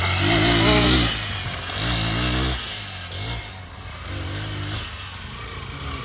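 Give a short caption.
Motorcycle engines revving under acceleration on a dirt trail, the engine note rising and falling several times.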